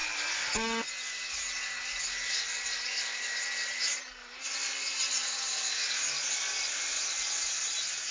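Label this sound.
grinder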